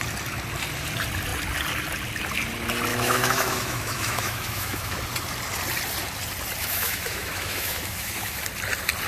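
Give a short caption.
Wind rumbling on an outdoor microphone.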